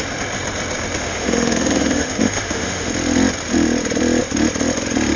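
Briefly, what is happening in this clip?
Enduro motorcycle engine being ridden on a dirt trail, the throttle opening and closing.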